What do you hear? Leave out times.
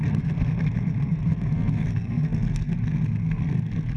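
Steady loud wind rumble on a handlebar-mounted action camera's microphone as a road bike rides at racing speed.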